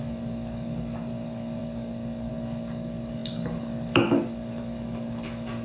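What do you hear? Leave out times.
A steady electrical hum, with a few short, light clicks.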